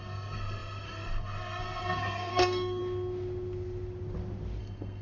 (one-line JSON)
{"title": "bonifazius, bürknerstr. - kaputte kindergeige", "date": "2008-11-17 15:30:00", "description": "17.11.2008 15:30 kindergeige in desolatem zustand, eine saite fehlt, bogen funktioniert nicht / broken violin, one string missing, defect bow", "latitude": "52.49", "longitude": "13.43", "altitude": "50", "timezone": "Europe/Berlin"}